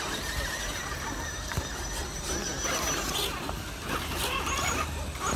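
Electric drive motor and gears of a scale RC rock crawler whining faintly as it crawls, the pitch wavering with the throttle, over a low rumble.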